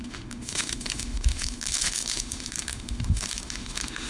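Foil trading-card pack wrapper crinkling as it is handled and torn open, a dense run of crackles that starts a little under a second in and is loudest around two seconds.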